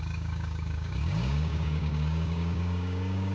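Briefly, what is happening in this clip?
Mercury 60 hp EFI four-stroke outboard, four-cylinder, idling steadily on its first run after a water pump replacement.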